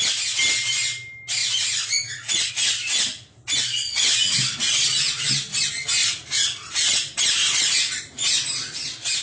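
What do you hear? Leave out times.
A colony of Indian ringneck parakeets screeching: many harsh, high calls overlapping almost without a break, with a few short pauses.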